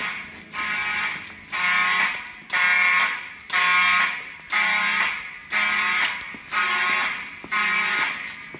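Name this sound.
fire alarm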